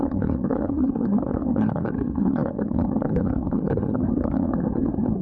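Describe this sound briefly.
Wind and road noise picked up by a bike-mounted action camera on a slow, steep bicycle climb: a steady low rumble and buffeting, with frequent small irregular clicks and rattles.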